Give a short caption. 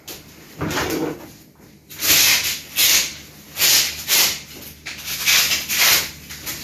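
Large fabric display graphic rustling and swishing in short, irregular bursts as it is pulled, stretched and pressed onto the frame of a pop-up display.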